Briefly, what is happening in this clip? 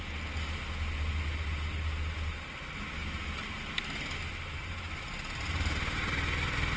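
Rental go-kart engine heard from a camera mounted on the kart.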